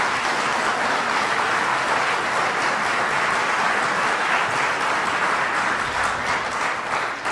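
Audience applauding steadily, beginning to die down near the end.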